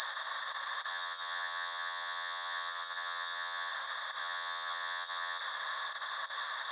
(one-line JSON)
{"title": "Vyžuonos, Lithuania, listening VLF", "date": "2020-03-15 16:20:00", "description": "Very Low Frequency or Atmospheric Radio receiving", "latitude": "55.60", "longitude": "25.49", "altitude": "100", "timezone": "Europe/Vilnius"}